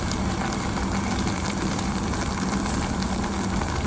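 Thick ground coconut masala paste faintly sizzling and bubbling in a pan of hot coconut oil, a soft, steady crackle.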